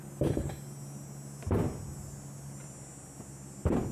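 Aluminium cylinder head being handled and set down on a workbench: three dull knocks, the loudest about two seconds in.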